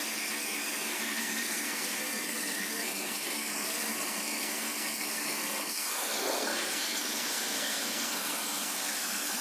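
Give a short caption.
High-pressure washer running steadily, its water jet hissing as it sprays a radiator core and tiled floor, with a faint steady hum from the pump's motor underneath.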